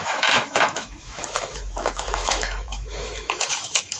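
Close handling noises while a candle is being lit: crinkling and rustling with a few sharp clicks scattered through.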